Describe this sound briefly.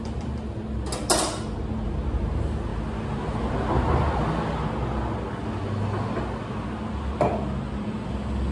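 Working espresso bar: a steady low rumble of machinery with a few sharp knocks and clatters of metal and crockery as the barista handles the espresso machine's portafilter and cups.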